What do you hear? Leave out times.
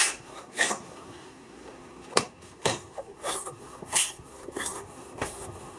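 Hand-held cutting tool scraping against a fountain pen barrel on a small lathe, shaving the screw-thread grooves that the cap screws onto. It goes in irregular runs of short rasping strokes with pauses between them.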